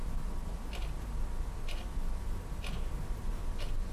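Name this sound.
computer mouse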